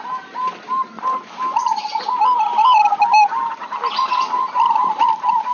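Zebra doves (local Javanese perkutut) cooing: a quick, continuous run of short coo notes around one pitch, two birds answering each other.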